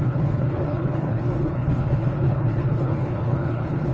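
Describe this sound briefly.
Steady low outdoor rumble.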